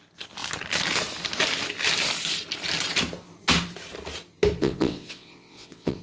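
A plastic courier bag crinkling and rustling as it is handled and opened, followed by several sharp knocks and clicks as a small cardboard box is pulled out and handled.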